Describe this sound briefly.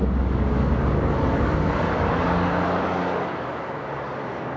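Big diesel trucks running close by: a deep, steady engine drone that swells and eases.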